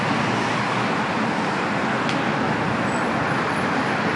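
Steady, even background noise of road traffic.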